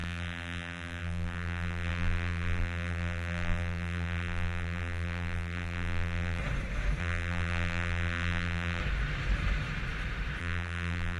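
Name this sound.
wind noise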